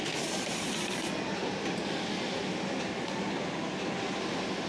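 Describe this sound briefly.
Steady mechanical din of a garment factory floor full of industrial sewing machines.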